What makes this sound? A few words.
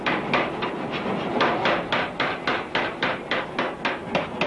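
forging hammer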